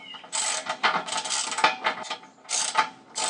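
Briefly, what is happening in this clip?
Brass valve being screwed back into a steel air compressor tank and its pipe refitted by hand: irregular metallic clicks, rattles and scraping in bursts.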